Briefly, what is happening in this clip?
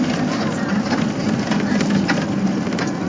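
Engine and road noise heard from inside a moving vehicle.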